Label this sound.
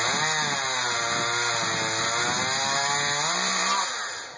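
chainsaw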